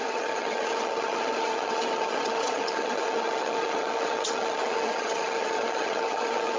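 Electric nail drill (e-file) running at a steady speed with a constant whine, taking old gel off a nail; one short click about four and a half seconds in.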